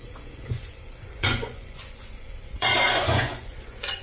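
Metal cookware and utensils being handled: a metal pot lid lifted off and put down, with a sharp clink about one and a half seconds in, a louder clatter of several ringing metal knocks around three seconds in, and a last small clink near the end.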